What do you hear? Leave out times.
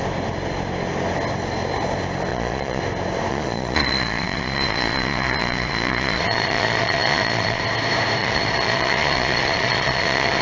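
Turboprop transport aircraft engines running, a steady loud drone with a low hum, broken off abruptly by a few edit cuts.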